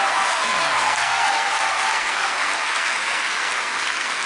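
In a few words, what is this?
applause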